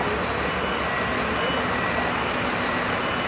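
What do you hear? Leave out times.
Steady machinery and engine din on a ferry's enclosed vehicle deck.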